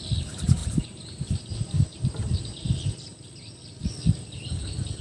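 Outdoor ambience with faint bird and insect chirps and a steady high insect whine, over irregular low thumps and rumbles, several a second.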